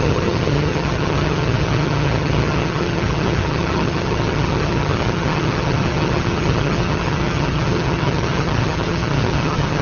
Beside the railway track, Hot weather, Train traveling through, Traffic Sound
Zoom H6 MS+ Rode NT4